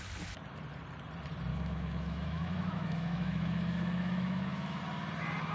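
A 4x4's engine running under load in deep snow, getting louder about one and a half seconds in, holding, then easing off slightly near the end.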